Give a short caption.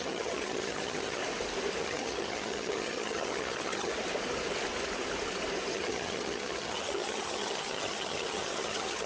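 Shallow mountain stream rushing over rocks, with splashes and trickles as hornbeam leaves are rinsed in it by hand.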